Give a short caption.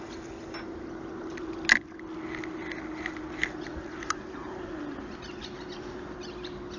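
Spinning reel being cast and closed.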